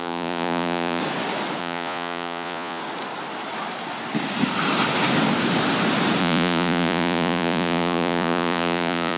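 Ocean surf breaking on a sandy beach, with the rushing wash of foam up the shore. A large wave crashes about four and a half seconds in, and the surf stays loud before easing off near the end.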